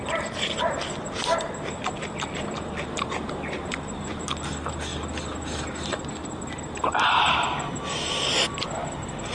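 Close-up eating sounds: mouth smacking and chewing clicks. About seven seconds in comes a loud sucking hiss from the mouth, and a softer one follows a second later.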